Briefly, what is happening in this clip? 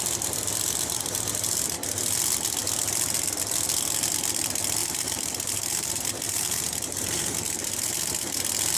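Supercharged V8 drag-race engine of a radial-tire Corvette idling, loud and steady.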